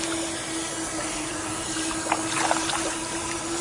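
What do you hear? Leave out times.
Steady buzzing hum of a drone's propellers, holding about one pitch with a slight waver. A few sharp knocks from the kayak paddle come through.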